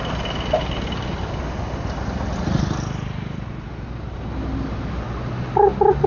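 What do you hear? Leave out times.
Street traffic around a moving bicycle: a steady low road rumble.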